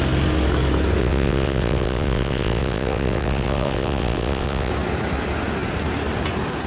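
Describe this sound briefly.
Car engine and road noise heard from inside a moving car: a steady low rumble with a hiss of tyres and wind, travelling slowly on a rough road.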